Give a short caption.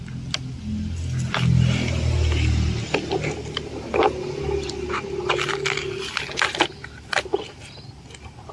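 A plastic toy excavator's bucket scraping and scooping gravelly soil and tipping it into a plastic toy dump truck's bed. Dirt and grit crunch and pour, with many sharp plastic clicks and knocks.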